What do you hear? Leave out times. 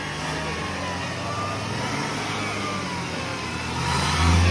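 Car engines revving under load as a car stuck deep in mud is pulled out on a tow rope.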